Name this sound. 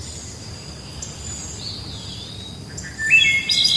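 bird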